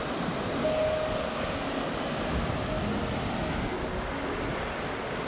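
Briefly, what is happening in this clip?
Loud, steady rush of river water, cutting in abruptly a moment in and running on without a break.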